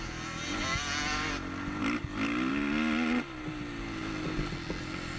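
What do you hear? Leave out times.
Sport quad (ATV) engine under hard acceleration, heard close up from the rider's helmet, its pitch repeatedly climbing and dropping with gear changes and throttle lifts, over a steady rush of wind and track noise.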